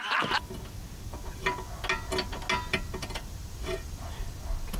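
A man laughing for under a second at the start, then light metallic clicks and clinks from a wrench working on the motor mount bolts, running at about four a second for a stretch, with one sharper clink near the end.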